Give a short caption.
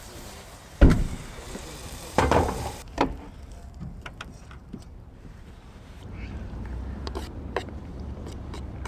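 Pan and utensils knocking and clattering while a camp kitchen is cleared.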